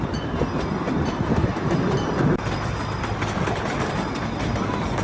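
Miniature ride-on railway train on 7¼-inch gauge track rolling along, its wheels clicking irregularly over the rail joints over a steady rumble, heard from an open passenger carriage.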